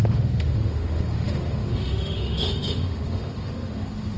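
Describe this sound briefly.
Roadside traffic: a steady rumble of passing engines and tyres, with short vehicle horn toots.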